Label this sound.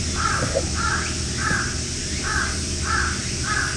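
bird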